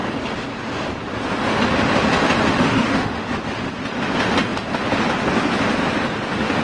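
Freight train's tank cars rolling past. Steel wheels rumble and clack on the rails, swelling and easing as each set of wheels goes by.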